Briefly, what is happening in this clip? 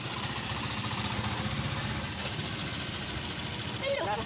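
The motorcycle engine of a tricycle (motorcycle with sidecar) running steadily while under way, heard from inside the sidecar.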